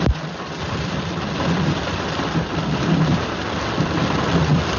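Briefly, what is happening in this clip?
Storm rain and wind beating on a pickup truck's windshield and body, heard from inside the cab as a steady wash with low buffeting.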